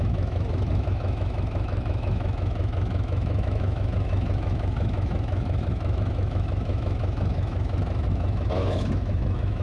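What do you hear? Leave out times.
Fordson Major tractor engines idling with a fast, even chug.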